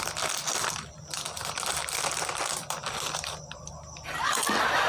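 Plastic Lay's chip packet crinkling and crackling as it is torn open by hand. About four seconds in, a louder, denser noise takes over.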